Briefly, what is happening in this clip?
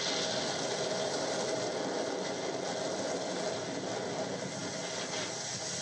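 Steady engine rumble and rushing water of a boat under way, with wind on the microphone.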